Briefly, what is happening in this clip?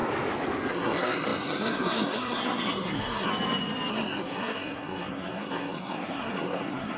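A-10C Thunderbolt II's twin General Electric TF34 turbofans running loud in a flypast.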